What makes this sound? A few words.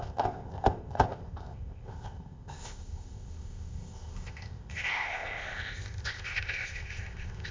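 balloon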